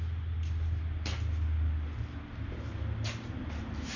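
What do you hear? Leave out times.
Plastic front bumper cover of a 2000 Honda Civic being carried and set down on a concrete garage floor.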